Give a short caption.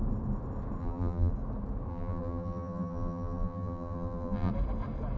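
Car driving, heard from inside the cabin: a steady low rumble of road and engine noise.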